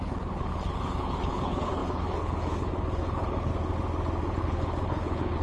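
Farm tractor's diesel engine running steadily with a deep hum, growing slightly louder partway through.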